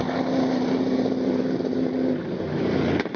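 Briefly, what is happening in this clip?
Super Rods race car engines running hard on a dirt oval, their pitch rising and falling as they rev and come off the throttle.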